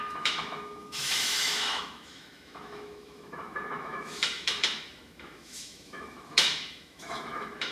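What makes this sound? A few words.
barbell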